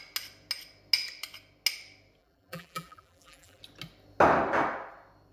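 A spoon knocking against a small ceramic bowl to shake off tomato paste: sharp ringing clinks at about three a second, then a few scattered taps. About four and a half seconds in comes a louder rustling noise that fades over about a second.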